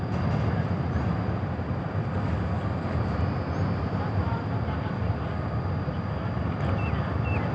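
The passenger ship Kelud's engines run with a steady low rumble as the ship starts to manoeuvre off the quay. A faint steady high whine sits over it, and a few short chirps come near the end.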